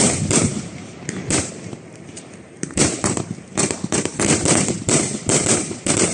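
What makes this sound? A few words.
fireworks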